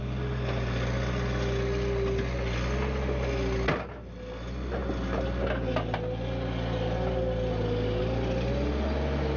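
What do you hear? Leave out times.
New Holland skid steer loader's diesel engine running hard as the loader works, its pitch shifting several times as it lifts and moves logs on its forks. A few wooden knocks of logs shifting and dropping.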